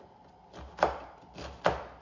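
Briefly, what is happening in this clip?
Chef's knife chopping a bunch of sweet potato leaves on a plastic cutting board.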